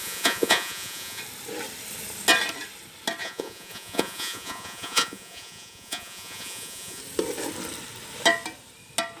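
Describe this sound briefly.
A metal spoon stirring green peas into frying onion, tomato and spices in an aluminium pot over a wood fire.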